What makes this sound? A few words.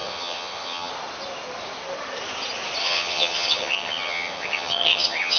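bird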